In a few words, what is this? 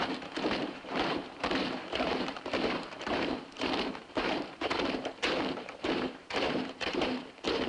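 chickens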